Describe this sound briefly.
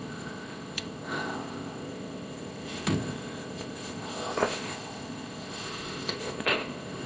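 Ball-peen hammer striking metal, each blow ringing briefly: a few single blows.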